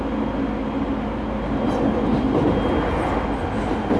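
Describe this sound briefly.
Interior running sound of a JR 209-0 series EMU motor car, unrefurbished with its original inverter and traction motors. A steady run gives way to sharp wheel clacks over rail joints.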